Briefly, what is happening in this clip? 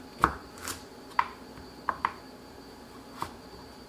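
Chef's knife cutting a carrot on a wooden cutting board.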